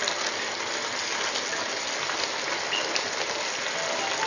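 Pork-neck stew with tomato sauce sizzling in a kazan on a gas burner while it is stirred, a steady crackling hiss.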